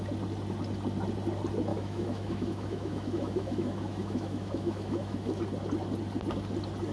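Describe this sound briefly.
Aquarium water trickling and bubbling steadily, over a low steady hum.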